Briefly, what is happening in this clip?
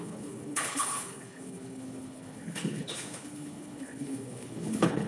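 Metal spatula clanking and scraping in steel cooking pans as food is stirred and served, over a frying sizzle from the pan on the gas flame.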